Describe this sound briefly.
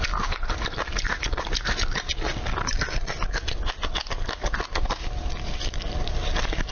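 Close-miked biting and chewing of crisp green chili peppers coated in chili flakes: a dense, continuous crackle of crunches.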